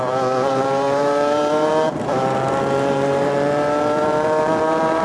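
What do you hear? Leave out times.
Superkart's two-stroke engine at racing speed, heard from an onboard camera with wind rush over the microphone.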